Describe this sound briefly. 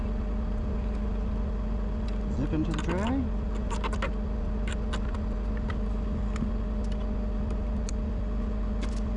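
Bucket truck engine idling steadily with a low hum, while fiber cable and enclosure hardware are handled, giving scattered light clicks and taps.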